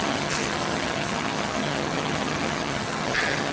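Steady background room noise, an even hum and hiss with no voice, and a short faint hiss just before the end.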